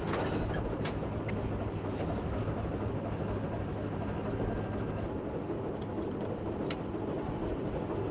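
Soviet-built TEM2 diesel-electric shunting locomotive idling with a steady low engine hum, with several sharp metallic clanks from the coupling work between the locomotive and the first car. Near the end a loud, even hiss starts abruptly.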